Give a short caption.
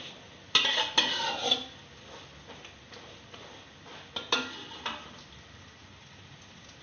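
Metal spatula scraping and knocking against a metal wok in about a dozen irregular strokes, over a low steady sizzle of egg frying in oil.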